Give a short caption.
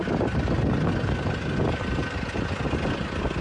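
Diesel engine of a self-loading concrete pan mixer running as the machine drives.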